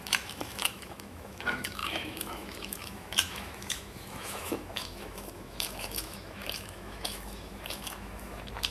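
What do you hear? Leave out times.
Close-up chewing and crunching of a mouthful of rice and curry eaten by hand, with many irregular crisp clicks and mouth smacks.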